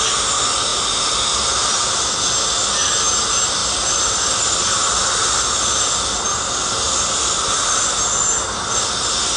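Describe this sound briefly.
Ultrasonic dental scaler running steadily, a high whine with the hiss of its water spray, as its tip works tartar off the inner side of the lower front teeth.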